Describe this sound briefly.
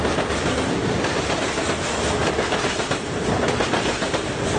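Freight train cars, mostly covered grain hoppers and tank cars, rolling past close at speed, with a steady run of wheel clacks over rail joints.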